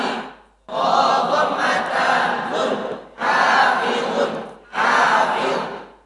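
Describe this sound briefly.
A group of voices reciting Arabic words together in unison as a spelling drill.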